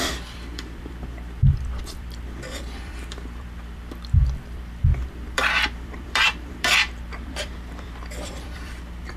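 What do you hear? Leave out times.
A spoon scraping and tapping rice across a metal sheet pan, with chewing and scattered clicks and low knocks.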